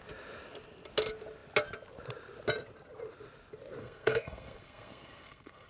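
Lidded camp oven clanking against a wire grill as it is set over the fire, its wire bail handle and lid clinking: four sharp metallic clanks, each with a brief ring, the last one the loudest.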